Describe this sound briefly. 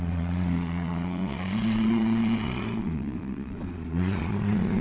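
UAZ off-roader's engine revving hard, its pitch climbing and falling again and again, as the vehicle sits stuck in deep mud and tries to drive out.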